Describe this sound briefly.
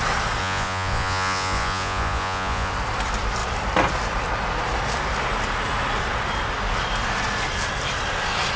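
Scattered knocks and clicks.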